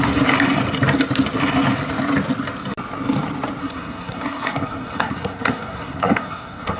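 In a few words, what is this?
grinder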